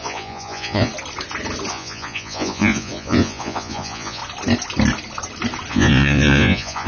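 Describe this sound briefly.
Pig snuffling and grunting in short bursts as it noses about.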